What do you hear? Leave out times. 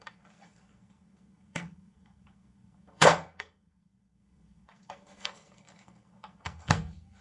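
Plastic clicks and snaps from a toy foam-dart blaster being handled and loaded.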